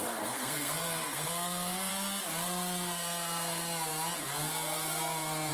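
Two-stroke chainsaw running at high revs on a fallen tree trunk: the engine pitch rises near the start, then holds high with brief dips about a second and a half and four seconds in, as the chain loads in the wood.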